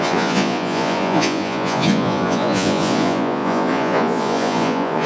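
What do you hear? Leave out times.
A line of JH21 C-frame power presses stamping steel sheet parts, with ESTUN transfer arms carrying the parts between them.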